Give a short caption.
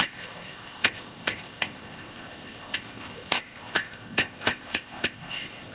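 Metal spatula clanking and scraping against a wok while stir-frying kway teow noodles, about twenty sharp strikes in irregular runs, over a steady sizzle of frying.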